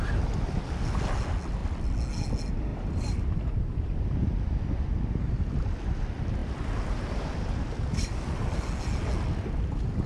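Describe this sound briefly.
Wind buffeting the microphone over small waves washing in shallow surf.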